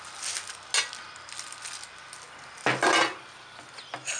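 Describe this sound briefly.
Assembly handling sounds: scattered clicks, clinks and knocks of metal and plastic parts as a plastic blade guard is clamped onto a brush cutter's aluminium shaft, with small tools and bolts set down on a wooden table.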